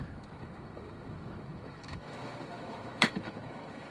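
Sailboat's engine running in reverse against the set anchor, its low rumble dropping away about halfway through as it is taken out of gear. A single sharp click follows about a second later.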